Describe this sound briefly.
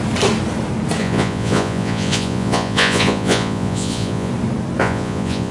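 Spanish playing cards being laid down on a wooden table: irregular light clicks and taps of card on card and wood, over a steady low hum.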